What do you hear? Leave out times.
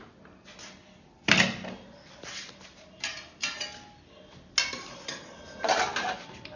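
A metal spoon clinking and scraping against a metal cooking pot and a steel plate as food is served out: a string of sharp, irregular clanks, some ringing briefly.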